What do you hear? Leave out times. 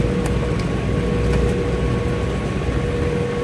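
Airliner cabin noise during the landing rollout: a heavy rumble of engines and wheels on the runway that eases as the plane slows toward taxi speed.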